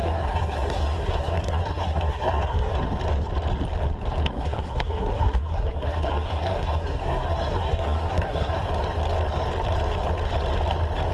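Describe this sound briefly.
Wind buffeting the microphone of a handlebar-mounted camera on a road bike.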